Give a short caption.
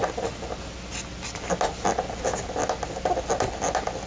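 Small hand screwdriver driving screws into the tail assembly of a foam RC model plane.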